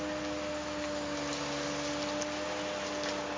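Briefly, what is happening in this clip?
DOLL Tree Trimmer tree-felling crane running: a steady engine and hydraulic hum with a constant tone as its boom moves the saw head through the treetops. A few faint clicks sound over it.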